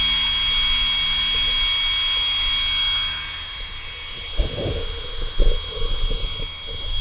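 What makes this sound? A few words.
RC car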